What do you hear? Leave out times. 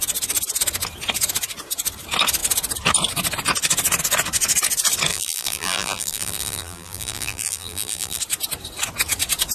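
A brush scrubbing hand-drill gears and shafts in a shallow bowl of solvent.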